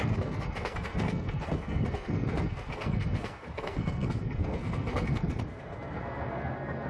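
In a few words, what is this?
diesel locomotive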